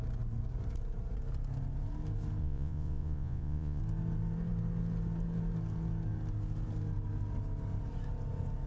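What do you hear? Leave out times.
Lada Niva 4x4 engine heard from inside the cabin: a low steady rumble.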